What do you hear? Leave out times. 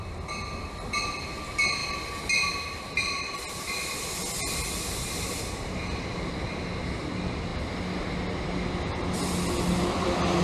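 NJ Transit push-pull commuter train rolling into the station cab car first, with a steady rumble of wheels on the rails.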